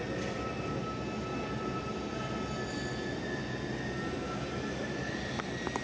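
Steady machine drone of a welding workshop, even in level throughout, with two or three sharp clicks near the end.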